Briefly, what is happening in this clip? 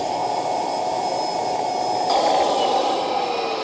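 Electric air pump blowing more air into an inflatable camping air mattress to make it firmer. Its whine slides steadily lower as the mattress stiffens.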